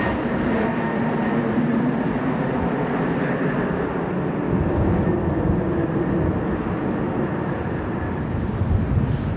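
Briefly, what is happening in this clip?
Four Rolls-Royce Trent 500 turbofans of an Airbus A340-500 at takeoff power, through the takeoff roll and climb-out.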